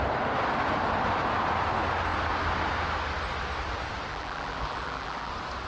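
A vehicle passing at a distance: a steady rush of noise with a low hum, loudest at the start and slowly fading away.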